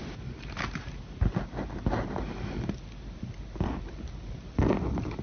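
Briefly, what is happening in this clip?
A metal ball-chain necklace clinking as it is tipped out of a sheer fabric pouch onto a table, with light handling rustles and a few sharp clicks.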